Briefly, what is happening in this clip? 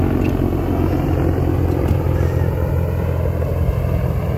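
Helicopter flying past overhead.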